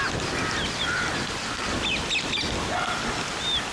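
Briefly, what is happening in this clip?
Birds calling.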